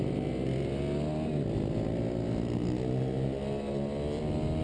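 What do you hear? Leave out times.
Pit bike's YX140 single-cylinder four-stroke engine ridden hard on track, heard from on board: the revs climb and fall again and again as the rider accelerates and backs off, over a steady rush of wind on the microphone.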